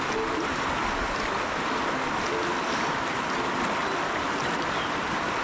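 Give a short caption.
Rush of a fast, swollen river running over a rocky riffle: a steady, unbroken wash of water, high after days of heavy rain.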